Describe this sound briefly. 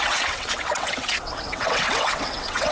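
Splashing and sloshing of a person wading through shallow river water in waders.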